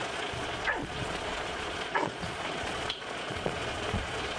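Minced-beef bolognese sauce sizzling in a frying pan on the stove: a steady hiss with a few sharp pops.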